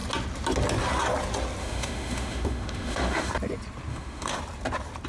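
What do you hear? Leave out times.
A pot of efo riro (Nigerian vegetable stew) cooking on the stove with a faint steady hiss.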